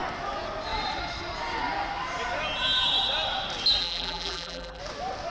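Voices calling and shouting across a large, echoing sports hall during a youth wrestling bout, with a high steady tone for about a second near the middle and a sharp knock about three and a half seconds in.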